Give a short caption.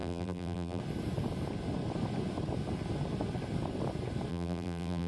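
A4 UV printer running as it prints onto a metal tin box: a steady mechanical rumble.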